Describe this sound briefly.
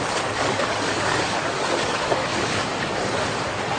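Steady rushing noise of wind and flowing floodwater, with a few faint splashes from people wading through it.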